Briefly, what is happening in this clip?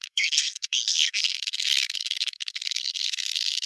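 Edible-nest swiftlets twittering in a dense, continuous chorus of rapid high chirps: a swiftlet lure call (suara tarik) of the kind played to draw the birds into a nesting house.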